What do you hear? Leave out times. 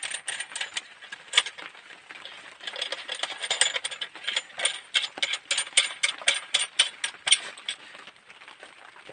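Metal parts of a folding multifunction shovel clinking and rattling as it is handled and stowed in a shoulder bag.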